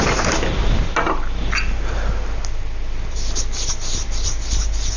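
Hands handling camera gear: rubbing and a few light clicks, then about two seconds of quick, crisp rustling near the end.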